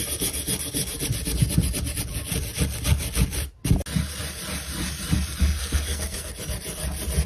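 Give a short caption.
Small wire brush scrubbing loose rust off a steel cleaver blade.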